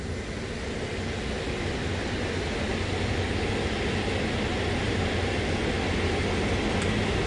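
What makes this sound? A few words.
electric locomotive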